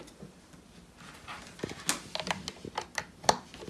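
Light clicks and knocks of a plug-in power adapter and its cord being handled and plugged in, a scattered run of them in the second half, the sharpest about three and a half seconds in.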